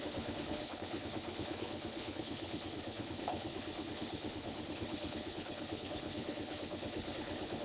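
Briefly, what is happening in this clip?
Steady mechanical hum of a running machine.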